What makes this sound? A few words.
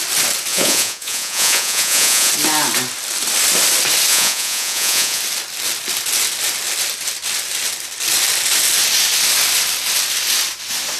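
plastic wrap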